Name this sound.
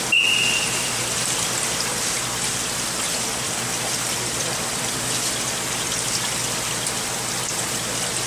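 pool water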